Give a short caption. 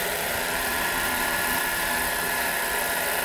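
Large-scale radio-controlled Bell 407 model helicopter flying and hovering, its motor and rotors making a steady whine.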